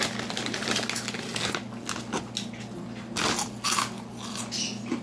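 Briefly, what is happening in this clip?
Close-up crunching and chewing of hard, crunchy J. Higgs Cheezies hot and spicy cheese snacks, bitten off in many short, irregular crunches, with the plastic snack bag crinkling now and then. A steady low hum runs underneath.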